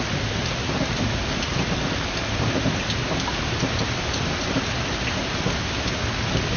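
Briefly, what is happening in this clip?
Steady rain falling.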